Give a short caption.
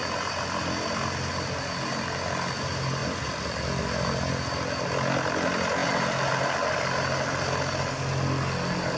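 Thrush 510P agricultural plane's turboprop running on the ground at idle and taxi power.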